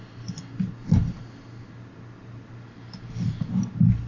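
A few computer mouse clicks, the loudest about a second in and another near the end, over a faint steady low hum.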